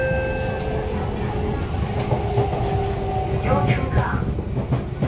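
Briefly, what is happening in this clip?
Inside a Singapore MRT train on an elevated track: the steady rumble of wheels on rail with the whine of the electric motors.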